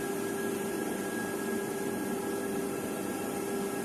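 Steady machine drone: an even whirring hum with a few steady tones running through it.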